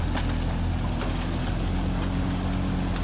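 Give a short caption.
Off-road SUV engine running and revving up and down as it drives through a shallow river, over a steady low rumble and the wash of water.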